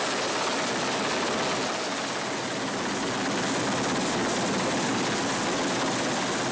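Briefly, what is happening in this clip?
RAF Westland Sea King search-and-rescue helicopter hovering close overhead during a winch lift: loud, steady rotor and turbine engine noise.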